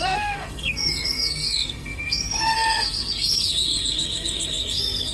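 Pigeon keepers whistling to a circling flock of pigeons: shrill swooping whistles and long held notes, then a steady warbling trilled whistle from about three and a half seconds in.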